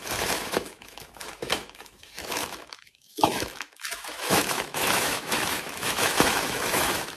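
Plastic mailer bag crinkling and rustling as it is cut open with scissors and pulled about, with a short pause about two and a half seconds in.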